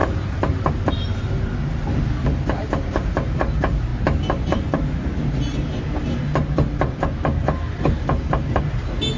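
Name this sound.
cleaver chopping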